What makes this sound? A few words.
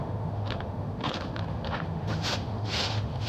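footsteps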